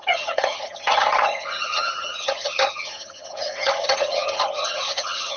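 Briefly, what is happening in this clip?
Scraping and knocks of a trowel and a long straightedge worked over a bed of damp sand-cement floor mortar.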